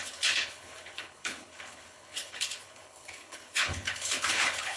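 Sleeved PC cables rustling and plastic connectors clicking as a hand routes them through an open PC tower case: a few scattered clicks, then a longer rustle near the end.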